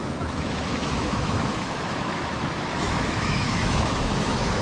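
Sea surf breaking and washing up a pebble beach, a steady loud rush of water.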